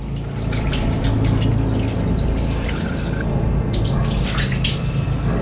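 Bathroom washbasin tap running into the sink while hands and face are washed under the stream, with water splashing.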